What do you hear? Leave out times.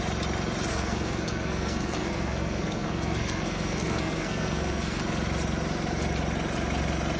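A vehicle engine idling steadily at low level.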